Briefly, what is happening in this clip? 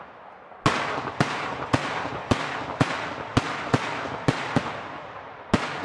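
Aerial firework shells of a daytime display bursting overhead in a long irregular series of loud bangs, each trailing off in an echo.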